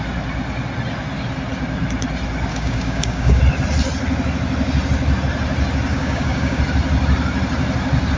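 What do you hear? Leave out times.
Diesel engine of a TGM4 diesel-hydraulic shunting locomotive running with a steady low drone as the locomotive approaches slowly.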